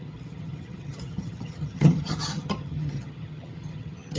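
Kitchen food-prep handling sounds with tomatoes: soft rubbing and scraping, one sharp knock on a hard surface about two seconds in, and two more knocks near the end.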